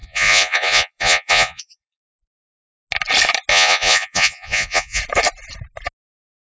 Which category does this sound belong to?
Sound effects > Objects / House appliances